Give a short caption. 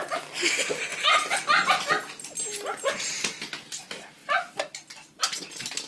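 Small fluffy dog making excited play noises in rapid, irregular bursts.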